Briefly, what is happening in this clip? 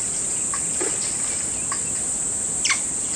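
Steady high-pitched drone of insects, with a few brief sharp clicks over it.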